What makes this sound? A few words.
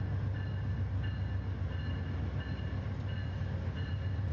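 passenger train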